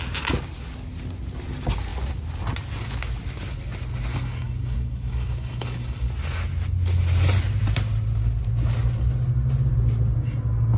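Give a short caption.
Foam packing sheet and bubble wrap rustling and crinkling as they are pulled out of a cardboard box, with short crackles throughout.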